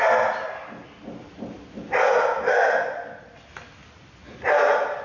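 A dog barking loudly four times: once at the start, twice in quick succession about two seconds in, and once near the end.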